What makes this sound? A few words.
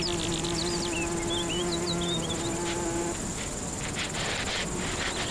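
bee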